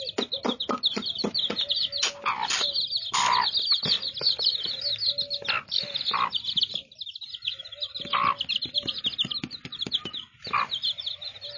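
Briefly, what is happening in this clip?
A brood of young chicks peeping rapidly and continuously, with a mother hen's soft low clucks repeating underneath.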